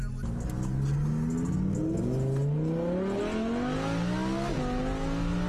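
Straight-piped Audi R8's V10 engine accelerating hard, heard from inside the cabin: its note climbs steadily, dips sharply on an upshift about four and a half seconds in, climbs again, then drops suddenly as the throttle is lifted at the end.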